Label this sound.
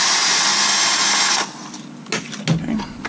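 hand tools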